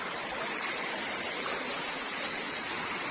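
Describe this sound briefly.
Shallow rocky stream water running over boulders: a steady, even rush.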